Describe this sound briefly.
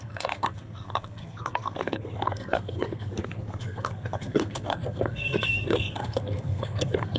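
Close-up crunching of baked clay pot and slate pencil pieces being bitten and chewed.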